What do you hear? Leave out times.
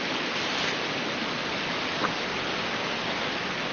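Steady rushing water of a mountain stream.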